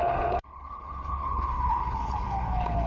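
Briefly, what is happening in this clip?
A siren wailing.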